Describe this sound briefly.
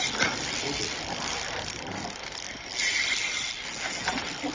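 A fishing reel being cranked fast, its drag and gears ratcheting, while a bass is fought on the line.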